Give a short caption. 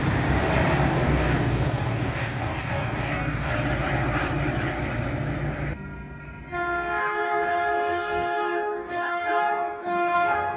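Caltrain F40PH diesel locomotive sounding its multi-chime air horn as it approaches.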